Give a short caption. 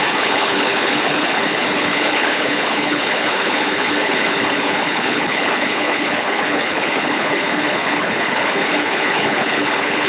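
Six-spindle CNC wood mortising machine running continuously, its spindles cutting mortises in wooden bed slats: a steady, dense machine noise with a constant low hum and a constant high whine.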